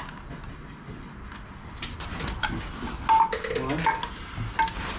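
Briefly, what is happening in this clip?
Scattered light metallic clinks and taps of hand tools and parts being handled on a bare engine, with a few brief rings.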